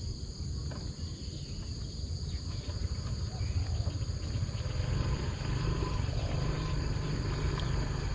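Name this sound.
insects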